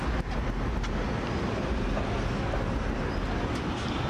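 Steady low rumble of road traffic outdoors, with a few faint clicks.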